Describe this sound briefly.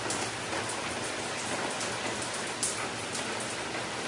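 Steady rain falling: an even hiss with a few sharper ticks scattered through.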